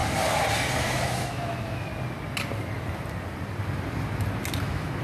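Bonsai pruning shears snipping small branches: a few short sharp clicks, one at the start, one about two and a half seconds in and a quick pair near the end, over a low steady background hum.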